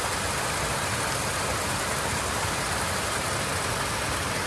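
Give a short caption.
Several thin waterfalls pouring into a shallow rocky pool, a steady, even rush of falling water.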